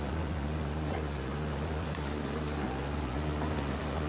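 A motorboat engine, most likely the outboard of a coaching launch, running at a steady speed with water and wind noise over it. A few faint ticks come through it.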